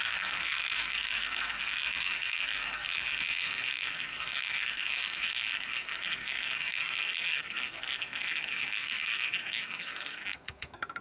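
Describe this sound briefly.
Roulette ball rolling round the spinning wheel with a steady whirr that slowly fades as the ball slows.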